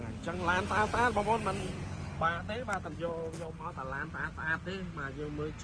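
Continuous speech over a steady low hum of the kind an idling vehicle engine makes.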